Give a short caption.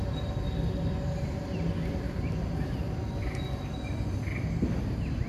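Steady low outdoor rumble with faint insect calls.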